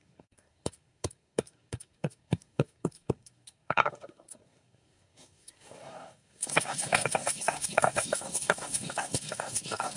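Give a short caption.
Garlic and whole spices being crushed and ground on a flat grinding stone (sil-batta) with a stone roller.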